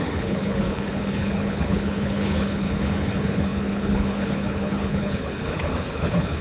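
A BN coast tram running along the track with a steady rumble. A steady low hum sets in about half a second in and stops about five seconds in, and a few faint clicks come near the end.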